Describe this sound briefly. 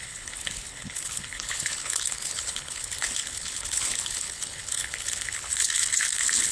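Slices of Spam sizzling in a small frying pan.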